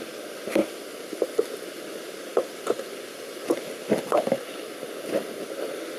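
A dozen or so short, irregular clicks and taps over a quiet background, the loudest a little past three and a half seconds in.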